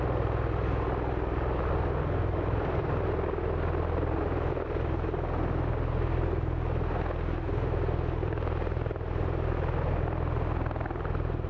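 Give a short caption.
US Marine Corps MV-22 Osprey tiltrotor running steadily, its two proprotors and turboshaft engines giving a deep, even drone under a broad rush of noise.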